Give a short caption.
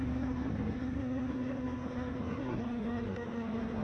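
Heavy truck tractor unit's diesel engine running with a steady low rumble and hum.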